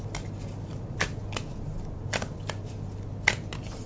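A deck of tarot cards being shuffled and handled by hand: a run of about eight short, sharp card snaps and slaps at irregular intervals.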